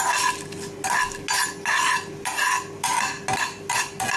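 Metal spatula scraping and tapping against a non-stick frying pan in short, repeated strokes, two or three a second, as it stirs dry red chillies frying in a little mustard oil.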